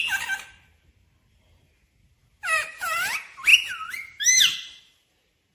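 Rose-ringed parakeet calling: a short burst of sharp calls at the start, a pause, then a run of high whistled calls that swoop down and back up in pitch, with a few sharp clicks among them.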